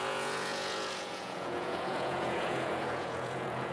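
A pack of Pro Truck race trucks' engines running hard through a turn, several engine notes overlapping and sliding up and down in pitch.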